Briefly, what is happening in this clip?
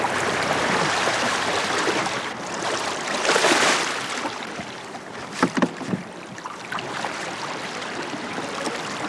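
Sea water splashing and churning as a right whale surfaces beside a small boat, with water washing along the hull.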